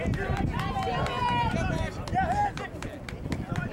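Men's voices shouting calls across an outdoor rugby sevens pitch, overlapping and loudest in the first half.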